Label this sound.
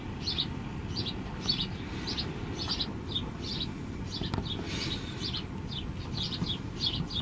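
bird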